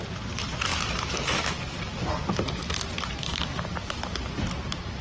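A plastic mailing bag and a paper envelope rustling and crinkling in irregular bursts as they are handled and packed, over a steady low background hum.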